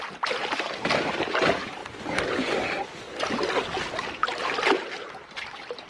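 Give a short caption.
Hooked pike splashing in the shallows at the bank as it is played in on a spinning rod: repeated irregular splashes and sloshing.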